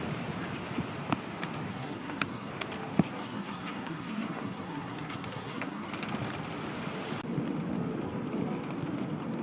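Steady rain hiss with sharp ticks of single drops hitting a nearby surface. Near the end a deeper rush of wind comes in under the rain.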